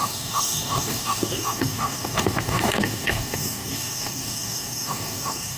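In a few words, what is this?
air rifle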